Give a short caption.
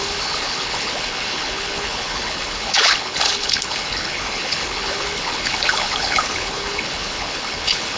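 Water trickling in a shallow stream, with splashing and sloshing as a person wades and works a bamboo stick in the water.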